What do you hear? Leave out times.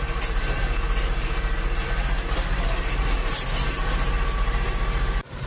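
Zetor 5011 tractor's three-cylinder diesel engine running steadily under load, pulling a two-furrow plough, heard from inside the cab.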